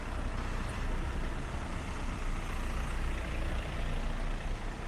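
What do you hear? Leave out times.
Street traffic with a motor vehicle's engine running close by: a steady low rumble over road noise.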